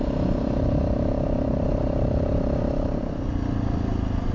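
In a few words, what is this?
dirt bike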